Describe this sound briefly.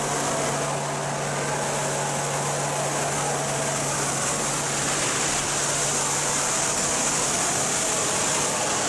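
Jump plane's engine running steadily under loud wind rushing through the open door.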